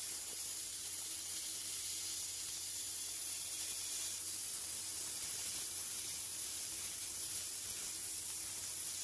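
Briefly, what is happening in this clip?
Sandblaster nozzle in a blast cabinet blasting abrasive onto rusty steel parts of an old clothes iron.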